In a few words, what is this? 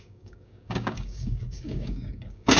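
baking paper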